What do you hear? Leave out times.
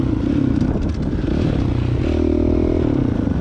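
Dirt bike engine running under load, its pitch rising and falling again and again as the throttle is worked over the trail.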